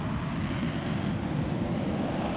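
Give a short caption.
F-35B Lightning II's single jet engine running at high power as the jet passes overhead, a steady whine with a layered tone and crackle.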